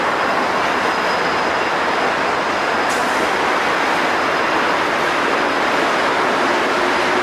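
A train rolling past, a steady rush of wheel-on-rail noise with a faint high ringing tone above it.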